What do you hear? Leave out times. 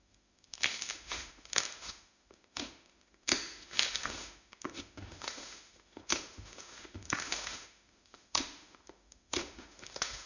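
Hands squeezing and kneading glossy slime mixed with floam beads, giving irregular bursts of squishing and sharp crackles.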